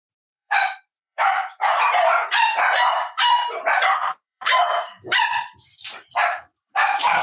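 Cavalier King Charles spaniel barking repeatedly, about a dozen sharp barks in quick runs with short breaks between them.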